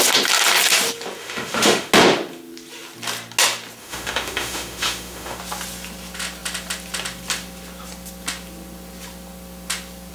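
Paper rustling and crinkling in someone's hands, then one loud thunk about two seconds in and a smaller click a little later. After that only a steady low hum with a few faint ticks.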